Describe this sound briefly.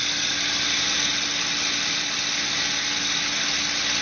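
P-51D Mustang's Packard Merlin V-12 engine running steadily at cruise power in flight, heard from a camera mounted outside the cockpit under a constant rush of airflow.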